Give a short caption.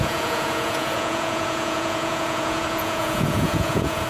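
2008 International 7400 bucket truck's MaxxForce DT 7.6 L inline-six turbo diesel running.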